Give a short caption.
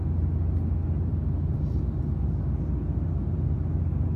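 Cabin drone of a turboprop airliner in flight: a loud, steady hum with a strong low propeller tone and its overtones over engine and airflow rumble.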